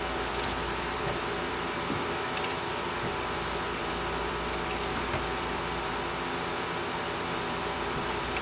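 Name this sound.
hand tools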